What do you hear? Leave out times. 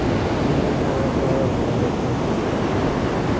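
Sea surf breaking and washing over a rocky shoreline: a steady, loud rushing of water, with wind buffeting the microphone.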